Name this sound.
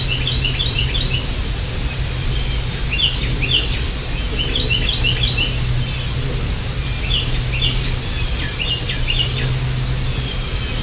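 bird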